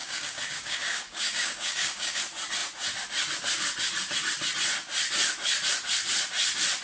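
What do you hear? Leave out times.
Coarse 60-grit sandpaper rubbed by hand, in quick back-and-forth strokes, along the curved edge of a thin board template to round it and take out flat spots.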